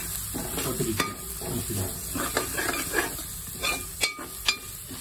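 A metal ladle scrapes and clinks against a metal pot as onions and masala are stirred, frying and sizzling in oil. Several sharper metallic knocks come about three and a half to four and a half seconds in.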